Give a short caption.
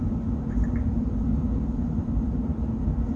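Steady low hum with no distinct events: room tone.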